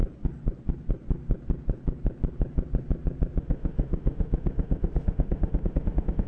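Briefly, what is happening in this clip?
Computer-simulated gravitational-wave sound of a light black hole falling into a very heavy black hole.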